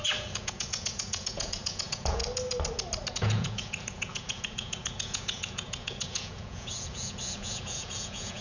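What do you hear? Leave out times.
Six-week-old puppies whining in short whimpers that rise and fall in pitch.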